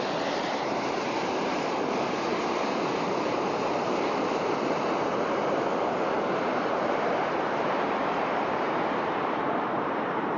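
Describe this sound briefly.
Steam jetting from a geyser vent, a steady loud hiss.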